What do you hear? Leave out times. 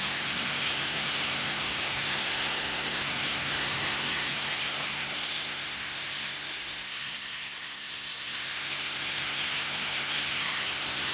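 Steam locomotive LMS Jubilee 'Leander' blowing steam from its open cylinder drain cocks.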